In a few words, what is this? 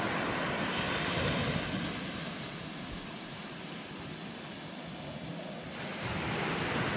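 surf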